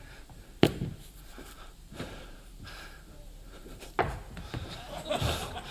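A tennis ball landing with a short, sharp thud twice, about a second in and again about four seconds in, over quiet room noise in a large hall.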